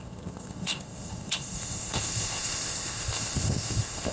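Open wood fire crackling, with a few sharp pops in the first two seconds, then a steady high hiss from the fire and embers under the grill.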